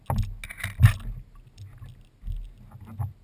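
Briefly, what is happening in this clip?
Lake water lapping and slapping irregularly against the small hull of a drifting RC tug boat, with scattered knocks against the hull.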